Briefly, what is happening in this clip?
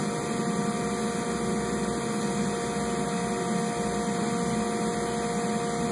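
Steady electrical mains hum made of several fixed tones.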